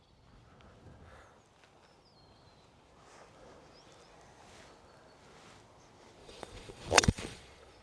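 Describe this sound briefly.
Golf swing with a seven wood: a short swish of the club.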